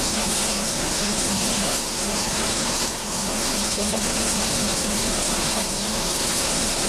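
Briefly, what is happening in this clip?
Sliced mushrooms sizzling in olive oil in a hot frying pan, a steady hiss, as they start to give up their moisture.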